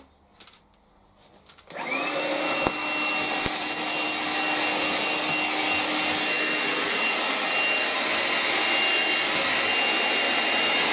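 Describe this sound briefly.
A few light handling knocks.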